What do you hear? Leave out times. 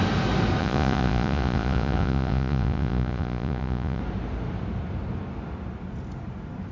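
A passing vehicle.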